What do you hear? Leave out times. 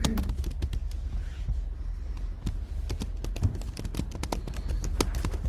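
Scattered light clicks and taps of typing on a laptop keyboard and pens writing on paper at the meeting tables, picked up by the table microphones, over a steady low hum.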